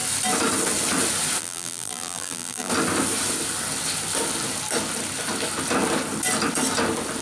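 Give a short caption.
Onion-tomato masala with green chillies sizzling in oil in a metal kadai while a flat metal spatula stirs it, scraping and tapping against the pan at irregular moments over a steady frying hiss. The masala is frying down until the oil separates at the sides.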